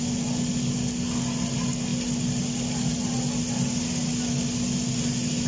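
Chicken skewers sizzling on a hot flat griddle, a steady hiss with a constant low hum underneath.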